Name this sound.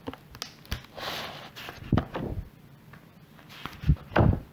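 knock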